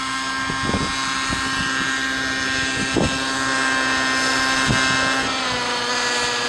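Raptor SE 50 nitro RC helicopter's engine and rotor running in a steady whine as it touches down, with the pitch dropping a little after halfway as the engine is throttled back on the ground. A few brief thumps sound over it.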